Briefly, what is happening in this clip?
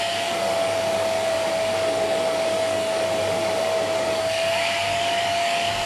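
Vacuum cleaner running steadily over carpet: a constant motor whine over rushing air.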